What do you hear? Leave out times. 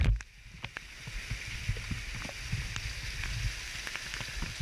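Waterfall water rushing and splashing over rock, a steady hiss.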